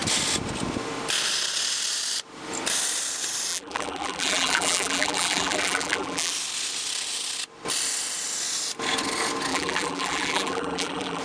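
Welding steel square tubing: a steady hiss-like noise that cuts off abruptly several times and starts again, as separate welds are run.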